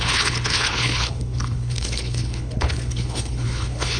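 Clear plastic cover film on a diamond-painting canvas crinkling as hands handle and smooth it flat. The crinkling is loudest in the first second, then gives way to fainter rustling with a small click about three seconds in.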